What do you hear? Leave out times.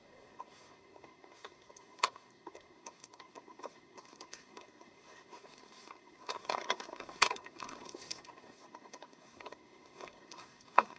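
Wooden wheel parts knocking and clicking together as spoke tenons are pressed back into the hub and rim segments by hand: scattered sharp taps and knocks.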